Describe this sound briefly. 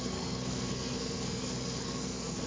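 Steady, unbroken drone of heavy machinery: a Nippon DHP80 pile driver rig and an Ingersoll Rand portable air compressor running together, with no separate hammer blows.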